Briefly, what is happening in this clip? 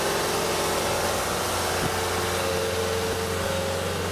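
Caterpillar 252B skid steer's Cat 3044C four-cylinder diesel running steadily.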